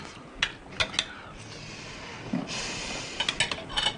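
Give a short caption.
Cutlery clinking against dinner plates during a meal: a scattered series of sharp clicks and clinks.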